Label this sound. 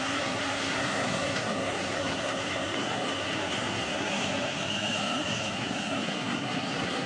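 tractor engine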